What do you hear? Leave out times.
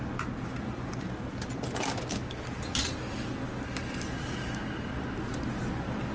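Small plastic parts of a Logitech G Pro Wireless mouse clicking and tapping as the scroll-wheel assembly is fitted into the top shell and the shell is set down on a silicone mat. Scattered single clicks.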